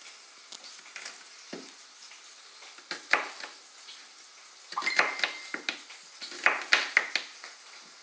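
Kitchen knife cutting an onion directly on a bare countertop, with no cutting board: sharp knocks of the blade striking the counter, a few at first and then in quick clusters through the second half.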